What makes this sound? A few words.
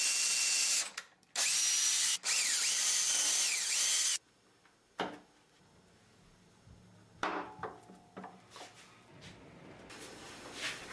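CNC router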